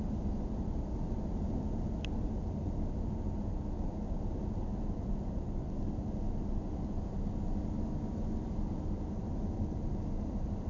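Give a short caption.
Steady road and engine noise of a car driving along a street.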